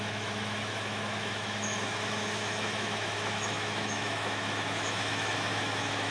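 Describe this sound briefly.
Caterpillar D6R XL crawler bulldozer's diesel engine running steadily under load as the dozer pushes soil.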